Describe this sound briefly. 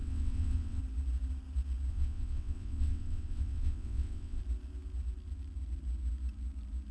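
Car engine heard from inside the cabin while the car is driven on a track.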